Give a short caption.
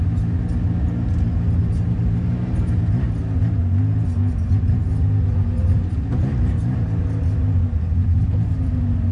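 Truck engine running at low speed while the truck reverses: a steady low drone, its pitch rising and falling slightly.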